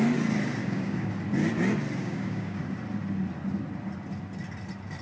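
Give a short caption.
A classic car's engine idling at its exhaust with quick throttle blips.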